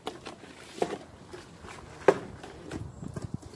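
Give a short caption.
Handling noises from a plastic bucket and plastic bag: irregular rustling and light clicks.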